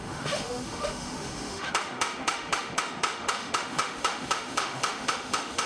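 Quick, even hammer blows on metal at a steel wheel rim, about four a second, each with a short ring, starting about two seconds in.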